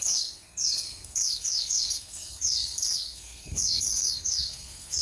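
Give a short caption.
Female white-eye (pleci) calling.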